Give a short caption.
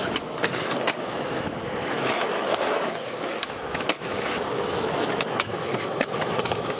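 Skateboard wheels rolling over a rough, worn skatepark surface in a steady gritty roar, broken by many sharp clacks of boards popping, slapping and landing.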